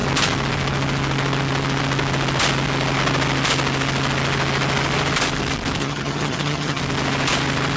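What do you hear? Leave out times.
Helicopter drone from the rotor and engine, close and steady.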